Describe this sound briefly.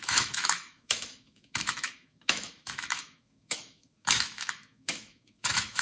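Mike and Ike candies rattling and clicking against a clear plastic bowl as fingers with long acrylic nails rake through and pick them out.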